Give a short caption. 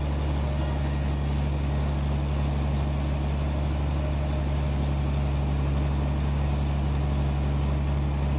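Large band sawmill running steadily as its blade cuts through a big log, a constant loud low hum from the machine under a steady haze of cutting noise.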